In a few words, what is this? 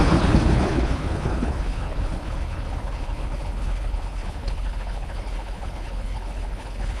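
train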